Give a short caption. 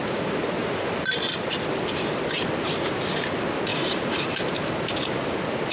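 A river running high and fast, a steady rushing of water.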